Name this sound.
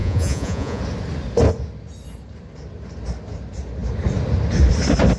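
freight train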